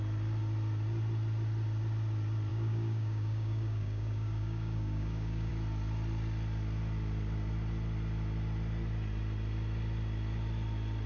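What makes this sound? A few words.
motorcycle engine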